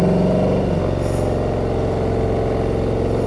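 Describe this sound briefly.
Harley-Davidson V-twin motorcycle engine running on the road, heard from the rider's own bike, its pitch rising and falling with the throttle.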